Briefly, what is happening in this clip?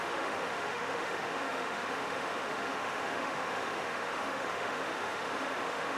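Colchester gear-head lathe running with the chuck spinning.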